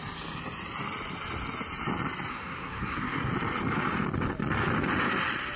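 TNT Tasmanian Cyclone firework fountain spraying sparks and stars with a steady rushing hiss, growing louder about four seconds in.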